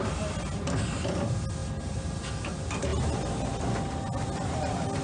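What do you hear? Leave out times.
Doosan VC400 vertical machining center running through its automatic tool change cycle.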